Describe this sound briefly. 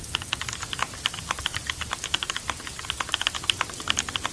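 Computer keyboard typing in quick irregular runs of keystrokes over steady rain with a low rumble underneath.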